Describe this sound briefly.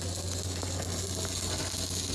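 Stick welding arc on steel plate crackling and sizzling steadily, growing a little louder as the bead runs, over a steady low hum. A couple of brief clicks.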